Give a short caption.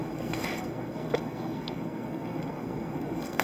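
A person quietly chewing pizza with occasional small mouth clicks, over a steady low background hum.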